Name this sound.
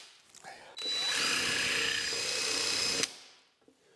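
electric drill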